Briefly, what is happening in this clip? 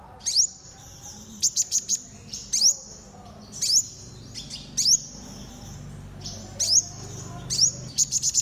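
Purple sunbird calling.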